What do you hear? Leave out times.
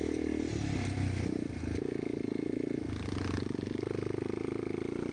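Motorcycle engine running steadily under way.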